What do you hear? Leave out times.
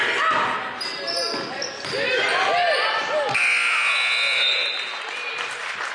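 Indoor youth basketball game in a large gym: ball dribbling on the hardwood, sneakers squeaking and players and spectators calling out, all with hall echo.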